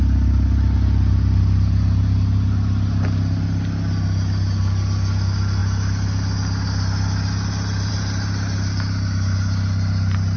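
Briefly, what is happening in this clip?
1979 Fiat 124 Spider 2000's twin-cam four-cylinder, on a Weber 34ADF carburettor and an ANSA muffler, idling steadily.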